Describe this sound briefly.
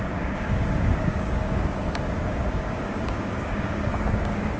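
Indian Railways WAP-class electric locomotive hauling a passenger train: a steady low rumble.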